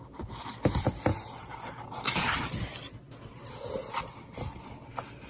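A book page being turned by hand: a few soft taps, then quiet paper sliding and rustling as the new page is laid down and smoothed flat.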